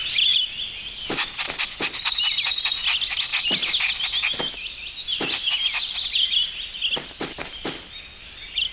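Many small birds chirping and twittering in quick high calls, with a few light thuds and knocks scattered through.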